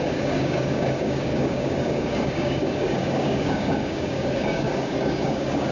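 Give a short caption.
Stockholm Metro C6 subway car running, heard from inside the car: a steady wheel-on-rail rumble.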